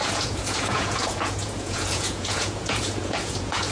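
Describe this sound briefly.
Fork mashing cottage cheese and egg in a plastic bowl: quiet, irregular clicks and taps of the fork against the bowl.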